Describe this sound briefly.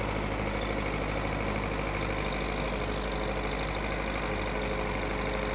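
Belarus MTZ 510 tractor's diesel engine running steadily under load while it drives a super seeder.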